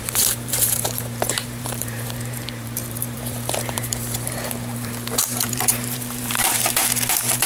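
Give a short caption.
A laptop being broken apart by hand, with a run of sharp cracks, snaps and clinks of its plastic parts.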